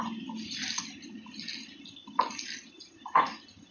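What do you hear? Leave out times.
Boiled potatoes being mashed by hand in a glass bowl: soft, wet squishing with a few sharp knocks against the glass.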